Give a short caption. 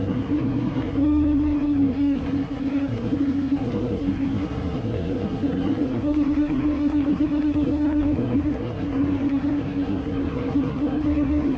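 Motors and propellers of a 9-inch FPV quadcopter running in flight, a loud steady hum whose pitch creeps upward in a few small steps.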